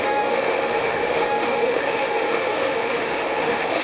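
Sieg SC4 mini lathe running, its parting tool cutting under power feed into a spinning cast iron bar to part off a cylinder cover. The motor hum and cutting noise are steady, with a short sharp click near the end.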